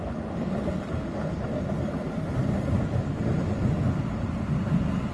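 Tatra T4D tram train approaching and rolling in along the track: a steady rumble of wheels on rails, growing slowly louder as it nears.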